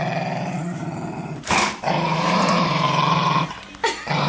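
A dog growling in long, low, steady runs while guarding her bag of dog food: resource guarding. Three growls, the first two split by a brief sharp sound, the third starting near the end.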